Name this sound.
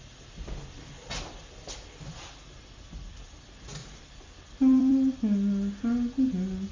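humming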